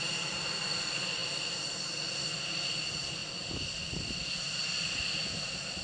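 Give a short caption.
Fighter jet engines.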